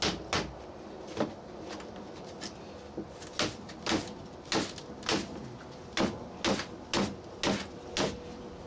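A wooden block knocking against the vinyl frame of a double-pane window, working the frame rail into place around the glass. The knocks are sharp and irregular, some in quick runs of three or four.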